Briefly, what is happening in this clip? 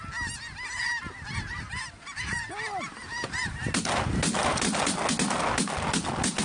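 A large flock of snow geese calling overhead, a dense chorus of high, rising-and-falling honks.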